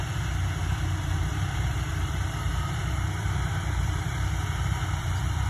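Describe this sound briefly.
An engine running steadily with a low drone, with no change in speed.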